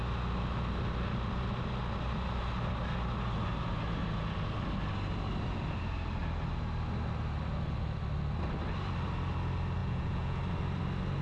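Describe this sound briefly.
Motor vehicle engine under way on a climbing mountain road.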